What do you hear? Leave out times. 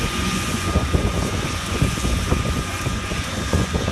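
Massey Ferguson tractor's diesel engine running steadily, with its rear-mounted disc mower cutting grass. The sound gets gradually quieter as the tractor moves away.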